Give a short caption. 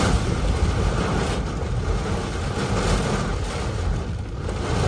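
Hurricane eyewall winds and torrential rain, heard from inside a car.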